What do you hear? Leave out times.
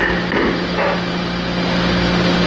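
Wooden mallet striking a wood-handled chisel cutting a mortise in hardwood.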